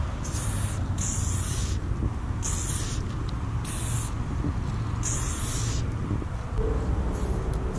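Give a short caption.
Aerosol spray paint can hissing in bursts.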